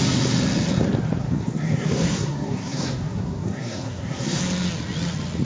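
Wind gusting across the microphone in uneven bursts of hiss over a low steady hum, with a few short rising chirps in the middle.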